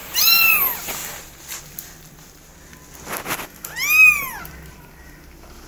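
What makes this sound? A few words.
kitten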